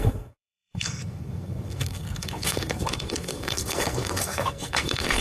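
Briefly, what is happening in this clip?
Gravel crunching under movement on a driveway: scattered crunches and scrapes.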